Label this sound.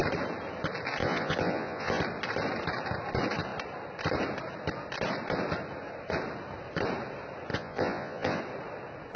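fireworks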